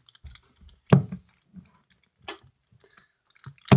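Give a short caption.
Handling noise from a fidget spinner being gripped and fiddled with by hand right at the microphone: irregular clicks and rubbing with several louder knocks.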